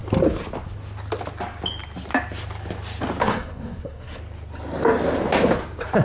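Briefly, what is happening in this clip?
Metal knocks and clunks of a Honda B16 engine being manhandled and dragged off a wooden pallet, with shuffling feet: several separate thuds.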